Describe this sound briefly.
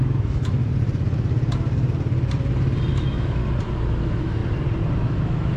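Steady road and traffic rumble heard from a mountain bike riding along a city street, with a few sharp clicks or rattles spread through it.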